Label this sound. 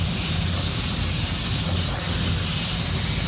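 spray gun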